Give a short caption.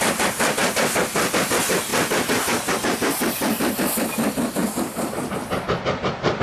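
Steam locomotive exhaust beats: a BR Standard 4 4-6-0 working hard with a fast, regular chuff.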